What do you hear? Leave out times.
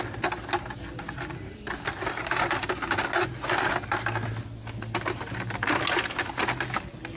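Carded Hot Wheels blister packs being flipped through on a store peg hook: an irregular run of light plastic clicks and rustles.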